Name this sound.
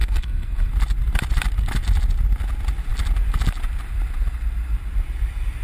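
wind, siren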